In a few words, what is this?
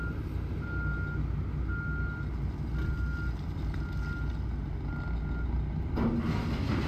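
dump truck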